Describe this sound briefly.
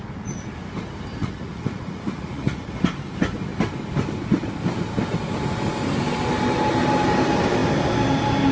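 Amtrak Cascades Talgo passenger train rolling past with a steady rumble of wheels on rail.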